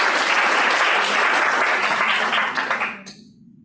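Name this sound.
applause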